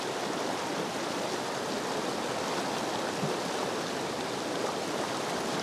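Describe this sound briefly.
Steady rush of fast river water tumbling over rocks in a shallow whitewater run.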